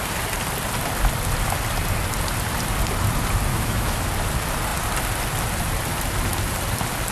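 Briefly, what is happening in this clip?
Steady rain falling, a constant even hiss with scattered drops ticking through it.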